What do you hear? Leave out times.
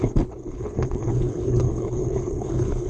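Mountain bike being ridden fast over a dirt trail: continuous rumbling tyre noise with frequent irregular clatter and knocks as the bike goes over bumps.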